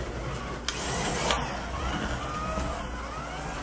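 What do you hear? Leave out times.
A 1/32 scale slot car, a vintage Jaguar, lapping a plastic slot car track: its small electric motor whines and its wheels and guide rattle along the slot. The sound swells and fades as the car comes past and goes away again, with sharp clicks and knocks here and there.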